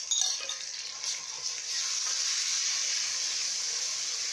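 Browned onions and ginger-garlic paste sizzling in hot oil in a cooking pot, a steady sizzle that grows louder about two seconds in. A few light clicks of the wooden stirring spoon against the pot come in the first second or so.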